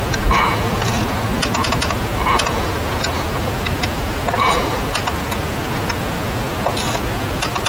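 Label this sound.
torque wrench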